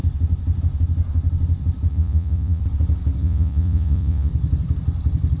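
Freshly rebuilt Kawasaki ZX130's single-cylinder four-stroke engine idling steadily with the silencer insert in its exhaust, a quick, even exhaust beat. The valves clatter audibly, which the owner puts down to loosely set valve clearances.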